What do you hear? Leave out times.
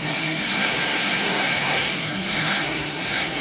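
Hydraulic scissor lift table in operation.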